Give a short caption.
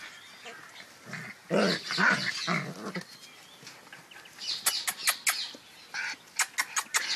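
Siberian husky puppies playing and wrestling over a toy.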